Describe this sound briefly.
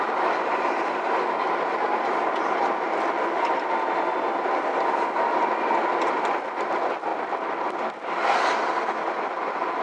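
Steady road and engine noise inside a moving car, with a faint steady hum, and a few brief louder whooshes as oncoming vehicles pass.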